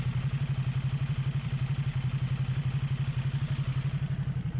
Sound effects > Other mechanisms, engines, machines
puhelin clip prätkä (6)
Ducati, Motorcycle, Supersport